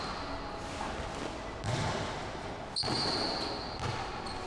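A basketball bouncing on a court floor, a few separate hard bounces, with a short sneaker squeak along with the bounce about three seconds in.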